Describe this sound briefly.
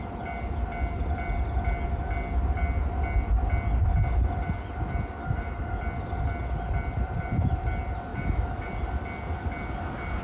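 A railway warning alarm sounds as a train approaches.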